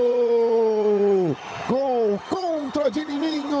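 Male football commentator's drawn-out goal cry: a long, loud held vowel that slowly falls in pitch and breaks off about one and a half seconds in, followed by several short shouted calls.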